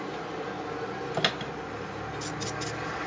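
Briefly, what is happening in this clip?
A steady mechanical hum with a few short, light clicks on top.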